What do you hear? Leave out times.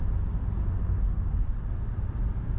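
Steady low rumble of a car being driven: road and engine noise in the cabin, picked up by an action camera's microphone with wind-noise reduction switched on.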